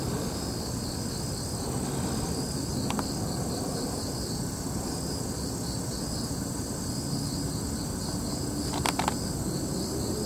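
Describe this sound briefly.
Insects chirping steadily in a faint, high-pitched outdoor chorus.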